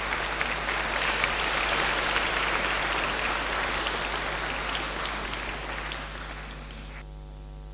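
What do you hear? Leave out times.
Concert audience applauding.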